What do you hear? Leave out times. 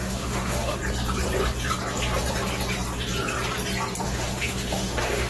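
Steady trickling and splashing of water from an aquarium filter, over a low electrical hum.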